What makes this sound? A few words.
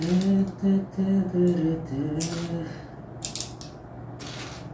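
humming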